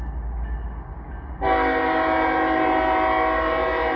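Freight locomotive's air horn sounding one long chord blast of about two and a half seconds, starting about one and a half seconds in, over the low steady rumble of the approaching train.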